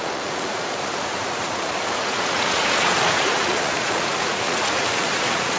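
Ocean surf breaking and washing as foam over a rocky shore, a steady rush of water that swells a little about halfway through.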